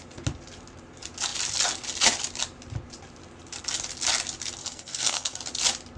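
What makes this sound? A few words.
foil wrapper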